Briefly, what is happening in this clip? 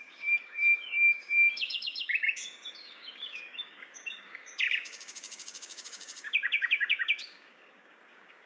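Nightingale singing.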